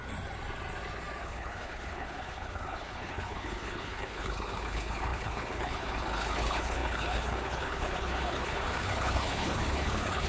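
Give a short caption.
Diesel engines of a JCB 3DX backhoe loader and a Massey Ferguson 1035 tractor running.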